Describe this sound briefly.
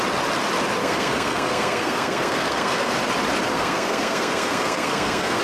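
Fast, high river water rushing over rocks and riffles: a loud, steady wash with a few faint clicks.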